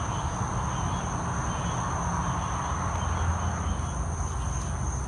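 Night crickets chirring steadily at a high pitch, over a low, steady rumble.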